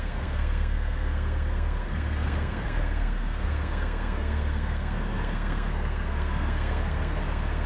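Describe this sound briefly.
The Matheran toy train, a narrow-gauge diesel locomotive hauling coaches, runs past close by with a loud, steady rumble.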